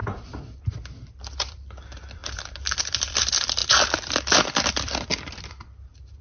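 A baseball card pack's wrapper being torn open by hand. A dense, crackly run of tearing and crinkling comes between about two and five and a half seconds in, after a few light handling clicks.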